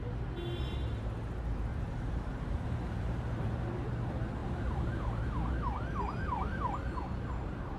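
City street traffic noise, a steady rumble and hiss. From about four and a half seconds in, an emergency vehicle siren is heard in yelp mode, its pitch sweeping up and down quickly about three times a second.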